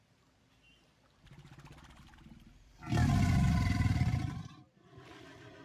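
American alligator vocalizing up close. A low pulsing growl starts about a second in, then a loud, harsh bellow lasts under two seconds, and a softer rumbling growl follows near the end.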